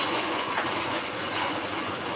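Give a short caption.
Electric noodle-making machine running, its rollers pressing wheat dough sheets and its grooved cutter roller slicing them into thick noodles: a steady mechanical rumble and hum.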